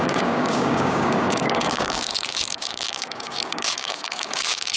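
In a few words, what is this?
card pack wrapper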